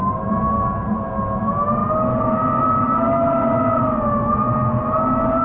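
Strong monsoon wind howling around a seaside house: several whistling tones that waver slowly up and down together over a low, steady rush of wind.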